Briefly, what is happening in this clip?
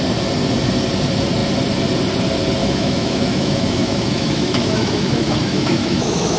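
Busy kitchen noise: the steady running noise of gas-fired fish steamers and the extractor hood, with a few sharp clinks of steel plates and background voices.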